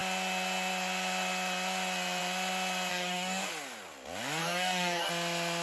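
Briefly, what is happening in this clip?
Stihl MS 661 chainsaw on a Logosol chainsaw mill, ripping lengthwise through a black walnut log at full throttle with a steady high-pitched engine note.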